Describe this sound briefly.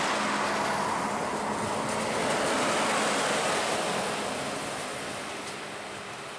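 Two coupled class 654 (Stadler RegioShuttle RS1) diesel railcars pulling away and passing close by. The engine note climbs in pitch.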